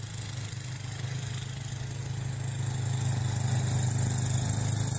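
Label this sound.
snowblower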